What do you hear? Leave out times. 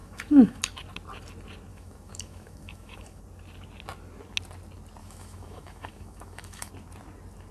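Close-miked chewing of spicy minced tilapia salad, with wet mouth clicks and small crunches scattered throughout.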